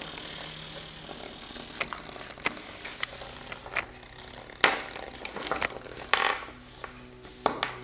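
Bristlebots buzzing with a faint, steady hum from their small vibration motors as they skitter on a wooden tabletop. Several sharp clicks and taps sound as a bot is handled and knocks against the table; the loudest comes about four and a half seconds in.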